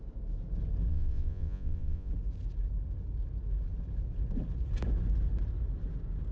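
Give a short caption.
A steady low rumble, with a few light clicks and taps from small A/C parts being handled.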